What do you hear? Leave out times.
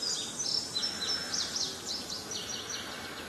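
A small songbird twittering.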